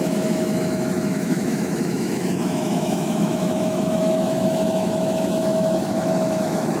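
Combine harvester running steadily under load while cutting wheat: a continuous machine drone with one constant high whine over it.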